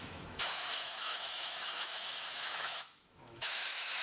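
Compressed-air blow gun hissing in two blasts, with a short break about three seconds in, blowing loose, flaking factory e-coat paint off a rusty steel frame.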